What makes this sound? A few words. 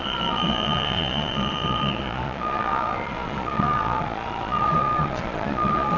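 reversing alarm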